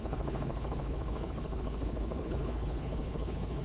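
Helicopter in flight heard from inside the cabin: a steady loud drone of engine and rotor, with a faint high whine above it.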